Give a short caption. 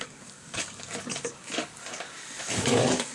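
Scattered light clicks and taps of a chainsaw's cylinder and housing parts being handled and seated by hand.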